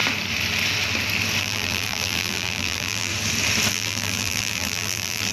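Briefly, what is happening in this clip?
Chicken and cut green beans sizzling in a nonstick wok as they are stir-fried with a spatula: a steady frying hiss.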